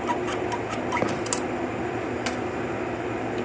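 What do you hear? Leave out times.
Small metal clicks and light scraping as a thin 0.003-inch (0.076 mm) feeler gauge is worked into the valve clearance through the tappet inspection hole of a Suzuki DR-Z125's cylinder head.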